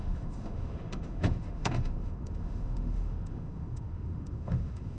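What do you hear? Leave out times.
Turbocharged 5.4-litre V8 of a 2003 Ford F-150, heard from inside the cab, running low with a few sharp clicks.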